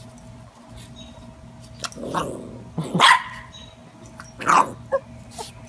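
Puppy barking at an earthworm it is lunging at: a low growl about two and a half seconds in, then a loud sharp bark, and two shorter barks about a second and a half later.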